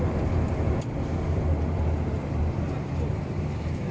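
Machinery of a french fry production line running: a steady low motor hum under a constant mechanical din.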